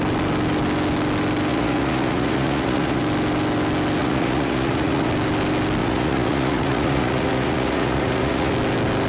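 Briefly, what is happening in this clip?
An engine running steadily and loudly: a constant drone of several held tones over a rushing noise, with no change in speed.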